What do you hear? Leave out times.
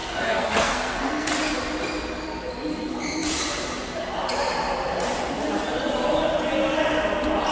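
Badminton rally: repeated sharp hits of rackets on a shuttlecock, irregularly spaced, echoing in a large indoor hall, over a background of voices.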